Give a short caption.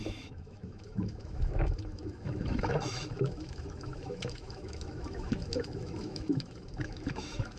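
Underwater sound of a scuba diver breathing through a regulator: several short bursts of exhaled bubbles at irregular spacing over a steady low rumble of moving water.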